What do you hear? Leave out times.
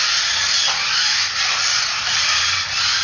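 Kyosho Mini-Z electric RC cars running laps: a steady high-pitched whir of their small motors and gears that keeps up throughout.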